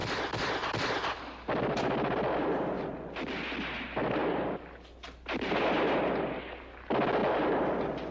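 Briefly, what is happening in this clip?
Battle gunfire.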